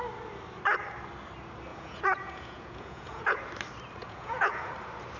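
Six-month-old German Shepherd puppy barking at the helper in protection training: four sharp single barks, about one every second and a bit.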